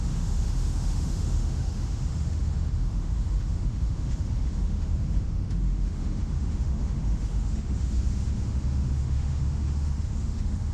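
City street traffic: a steady low rumble of cars, with an even hiss of noise above it.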